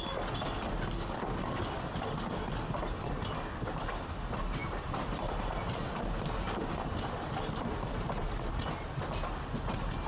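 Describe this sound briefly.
Circus train passenger cars rolling past close by, their steel wheels rumbling and clacking steadily over the rails.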